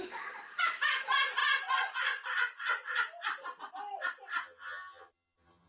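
A heavy thud of a person falling onto the floor, followed by hard, sustained laughter in quick repeated ha-ha bursts that stops abruptly near the end.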